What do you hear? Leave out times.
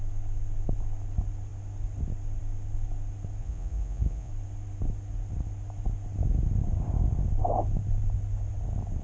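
Steady low hum with faint higher tones over it, broken by irregular soft knocks and clicks, muffled as heard by a camera submerged in an aquarium.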